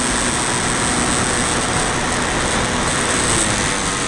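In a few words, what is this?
model aircraft engine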